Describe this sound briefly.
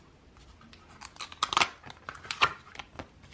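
Packaging being handled and opened by hand to get a photocard out: crinkling, rustling and sharp clicks.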